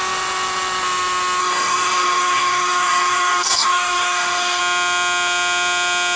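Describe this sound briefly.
Lakoni Fresco 130X oilless air compressor running as it fills its tank: a steady motor whine of several tones.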